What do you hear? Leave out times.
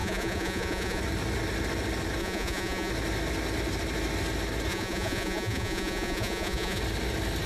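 An engine running steadily.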